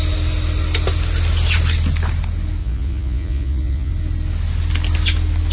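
Thomas Built school bus diesel engine idling, heard from the driver's seat: a steady low rumble with a steady hum above it. A few short clicks come through about a second in, around two seconds in and again near the end.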